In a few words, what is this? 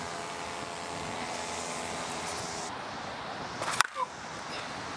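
softball bat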